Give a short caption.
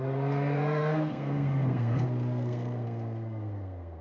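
Honda Civic Type R rally car's engine revving hard at speed.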